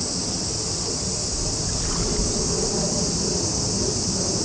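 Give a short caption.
Steady, high-pitched chorus of insects.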